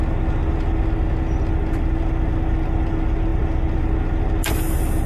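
Kenworth T680 truck's diesel engine idling steadily, heard inside the cab with a constant hum. Near the end, a sharp clack from the 12 V push-pull solenoid of the idle-override timer as it snaps over to reset the engine-shutdown timer.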